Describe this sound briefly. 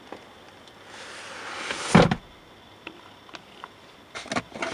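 Rear centre armrest and pop-out cup holder of a 2003 BMW 745Li being worked by hand.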